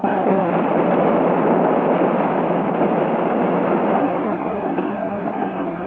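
Passenger train running along the track: steady rolling noise of wheels on rails, coming in about a quarter of a second in.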